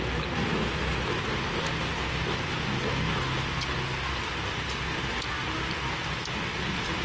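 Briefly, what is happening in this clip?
Steady rain-like hiss with scattered small clicks and crackles while fresh herb leaves are picked, folded and eaten.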